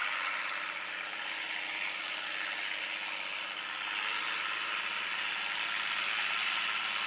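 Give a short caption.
International Harvester 3588 2+2 tractor's turbocharged six-cylinder diesel working steadily under load while pulling a planter, growing louder as the tractor comes closer.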